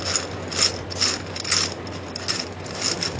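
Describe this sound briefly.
Plastic gear cube being twisted by hand.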